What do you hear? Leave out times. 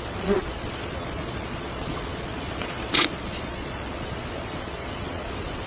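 Steady, high-pitched chirring of insects in tall grass.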